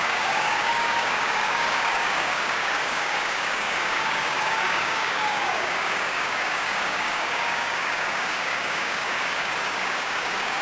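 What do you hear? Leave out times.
Opera house audience applauding steadily after an aria, with a few voices calling out over the clapping now and then.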